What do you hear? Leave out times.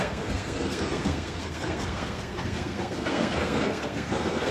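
Covered hopper cars of a freight train rolling past, steel wheels clacking over the rails above a steady rumble.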